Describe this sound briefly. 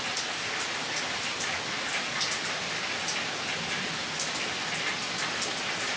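Steady rain falling: an even hiss dotted all through with frequent sharp taps of single drops landing close by.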